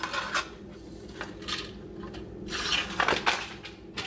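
Kitchen handling sounds: dry onion soup mix rustling as it is shaken from its paper packet into a glass bowl, with a few separate clinks and knocks of dishes and containers on the stone countertop.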